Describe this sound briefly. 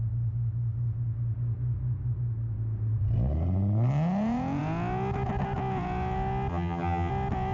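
Infiniti G37 sedan's 3.7-litre VQ V6 engine, heard from behind the car: running steadily at low revs.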